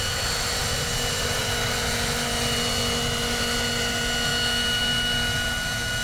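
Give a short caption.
Minicopter Heli-Baby electric model helicopter, driven by a Plettenberg electric motor, flying: a steady high motor whine over the low rumble of the rotors. The pitch slides slowly up and down as it moves about.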